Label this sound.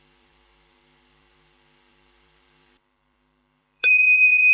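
starting gate buzzer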